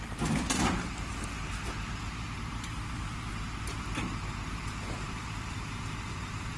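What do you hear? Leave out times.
A heavy diesel engine, most likely the excavator doing the lift, running steadily throughout.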